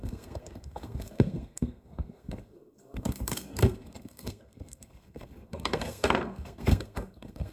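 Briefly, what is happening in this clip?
Cardboard toy box being handled and opened: irregular thunks, knocks and scraping of hands and packaging against the box.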